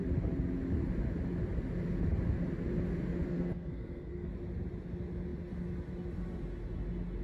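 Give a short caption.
Steady low rumble of a ferry under way, with wind noise and a faint steady hum.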